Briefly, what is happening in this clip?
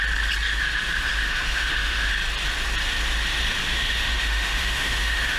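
Racing kart engine running at speed through a lap, heard from an onboard camera.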